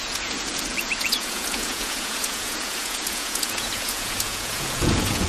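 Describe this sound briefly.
Heavy rain falling steadily, with thunder rumbling underneath.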